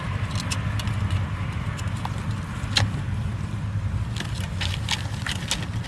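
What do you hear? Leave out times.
Scattered light clicks and rustles from pet rats scrabbling in a plastic carrier of shredded paper bedding, over a steady low rumble.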